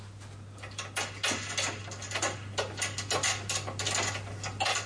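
A bolt, washer and plastic hand wheel being worked off a lawn mower's handle bracket and set down on the table: a run of irregular clicks, rattles and light metallic clinks over a steady low hum.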